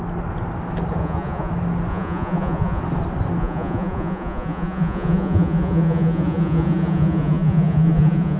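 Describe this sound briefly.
A boat motor running with a steady hum that sags slightly in pitch and grows louder, over a low wind rumble on the microphone.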